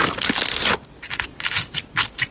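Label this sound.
slime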